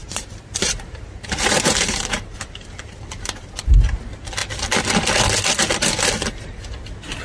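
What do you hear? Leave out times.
Clear plastic bag crinkling and rustling as bundles of incense sticks are slid into it and the filled bag is pressed flat.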